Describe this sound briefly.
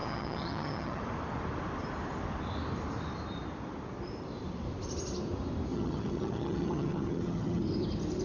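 Small birds chirping and trilling on and off over a steady low outdoor background hum.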